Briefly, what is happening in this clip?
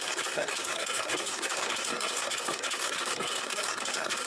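1871 Singer New Family (Model 12) treadle sewing machine running at full speed with a rapid, even clatter.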